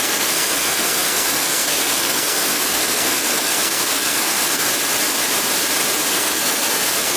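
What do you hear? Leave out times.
Steady hiss of an aircraft intercom audio feed with no one talking.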